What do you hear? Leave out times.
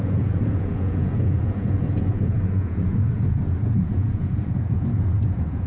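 Steady road and engine rumble heard inside the cabin of a car cruising along a highway, deep and even throughout.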